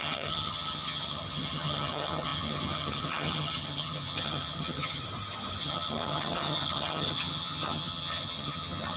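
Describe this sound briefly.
Several hydraulic excavators working together: steady diesel engine running with a higher whine over it, broken by sharp clanks and knocks from the machines.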